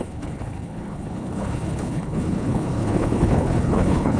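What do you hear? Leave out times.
A small motorcycle running as it is ridden.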